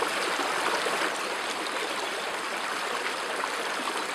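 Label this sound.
stream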